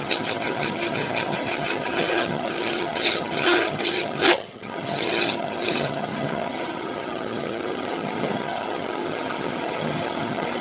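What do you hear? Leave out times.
Lathe turning tool cutting into a spinning pale wood blank: a continuous cutting noise with shavings peeling off, over the steady hum of the lathe motor.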